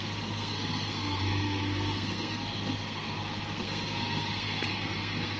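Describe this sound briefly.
JCB backhoe loader's diesel engine running steadily under load as the backhoe arm works.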